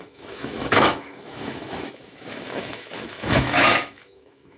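A white sack being handled and lifted, rustling. There is a short sharp knock about a second in and a louder, longer rustle near the end.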